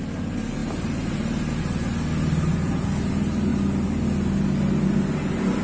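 Low, steady engine rumble, like a motor vehicle running, growing slowly louder.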